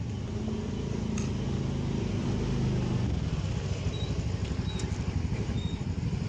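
A motorcycle engine running close by, growing gradually louder.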